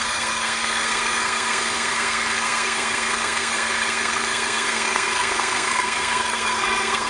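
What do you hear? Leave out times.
Vevor 5-ton 12-volt electric hydraulic car jack's motor and pump running steadily, driving the ram up to its full height with no load on it. A constant-pitched hum with an even rattle.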